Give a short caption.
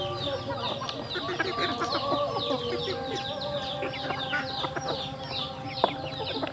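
Flock of chickens clucking and calling as they feed, over a constant fast, high ticking.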